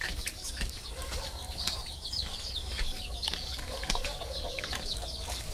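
Chickens in a farmyard: a rapid run of short, high, falling peeps with some low clucking, over a steady low rumble.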